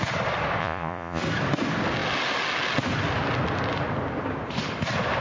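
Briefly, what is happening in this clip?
Aerial firework shells bursting.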